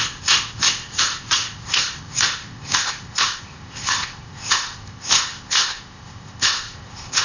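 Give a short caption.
Kitchen knife slicing carrots on a plastic cutting board.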